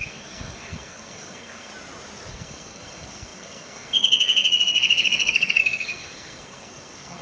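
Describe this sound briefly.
White-throated kingfisher calling.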